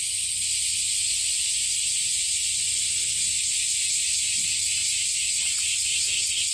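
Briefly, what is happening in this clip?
A dense chorus of cicadas.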